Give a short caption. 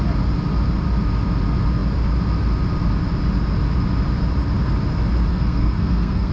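Steady cabin noise of an Airbus A220 on approach, heard from a window seat. A deep, even rumble of airflow and its Pratt & Whitney PW1500G geared turbofans runs under a faint steady whine, with the flaps extended.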